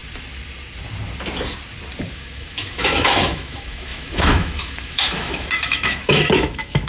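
A glass pan lid clinking and knocking against a frying pan as it is set on to cover the dish: a brief scrape about two and a half seconds in, then a handful of sharp clicks and knocks.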